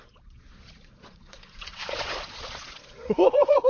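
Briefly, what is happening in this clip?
A juvenile striped bass splashing in shallow water as it is scooped into a landing net.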